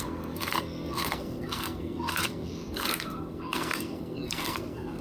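Hand-twisted salt grinder crushing coarse pink salt crystals, a short gritty crunch with each twist, about two a second.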